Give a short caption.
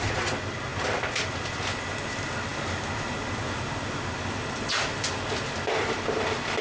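Kitchen handling noises: a few sharp clicks and knocks spread through.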